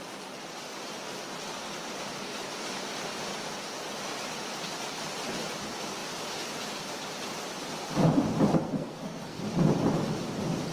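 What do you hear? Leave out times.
Steady rain falling.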